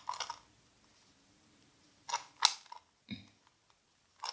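Plastic pieces of a Ghost Barrel 3x3 shape-mod twisty puzzle clicking and scraping as its layers are turned by hand, in four short bursts, the loudest about two and a half seconds in.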